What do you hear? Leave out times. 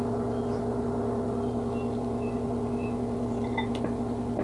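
Close-up eating sounds: small clicks and smacks of someone chewing and biting pieces of fried pork, scattered over a steady low hum that is the loudest sound throughout.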